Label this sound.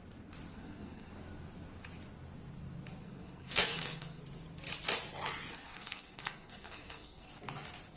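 handling noise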